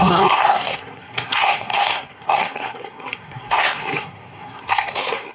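A person eating crisp fuchka (pani puri): a string of irregular, noisy crunching and breathy mouth sounds, a dozen or so over a few seconds.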